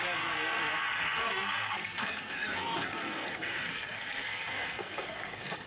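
Indistinct voices inside a moving van, over steady vehicle noise. A wavering pitched sound runs through the first two seconds, and a few sharp knocks come later.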